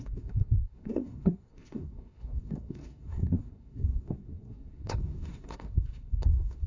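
Footsteps going down wooden deck steps and then crunching across gravel, as a run of irregular thumps and scuffs.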